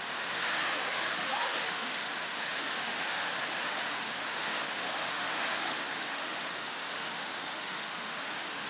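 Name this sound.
rain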